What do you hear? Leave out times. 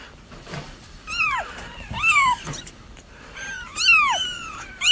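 Kittens crying.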